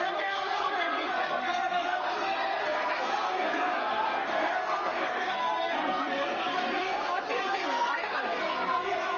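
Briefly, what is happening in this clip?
Many members of parliament talking and shouting over one another in a large chamber: a steady din of overlapping voices as a group protests in the house.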